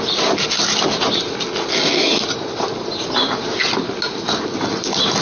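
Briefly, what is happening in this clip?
Kitchen knife cutting and scraping along a whole fish on a wooden cutting board: short, irregular scrapes and knocks of the blade against the fish and board.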